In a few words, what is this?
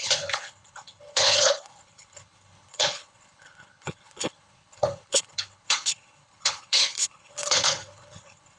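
stirring pan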